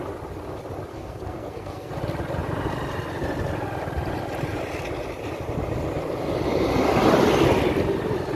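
Motorcycle running along a road, its low engine rumble mixed with a rush of wind on the microphone. The rush swells to its loudest about seven seconds in and then eases.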